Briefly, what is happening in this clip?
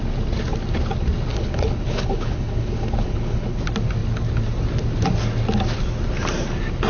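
Handling noise from a homemade paintball mine: scattered small clicks, taps and rustles as the wooden block and its nail plunger are handled, over a faint low hum.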